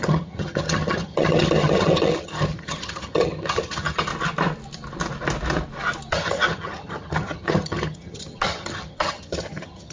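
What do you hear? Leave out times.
Wheel pizza cutter slicing through a crisp-crusted pizza on a metal baking tray: irregular crunching and clicking as the crust is cut.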